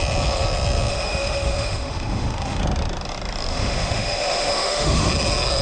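Shimano Tiagra lever-drag game reel's drag whining steadily as a hooked striped marlin pulls line off it, over low wind and sea noise.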